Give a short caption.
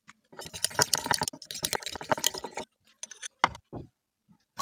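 Metal spoon stirring a thick, sticky slime mixture in a glass bowl, scraping and clinking against the glass in irregular bursts with short pauses.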